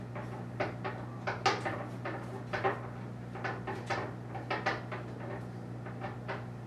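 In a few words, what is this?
knocking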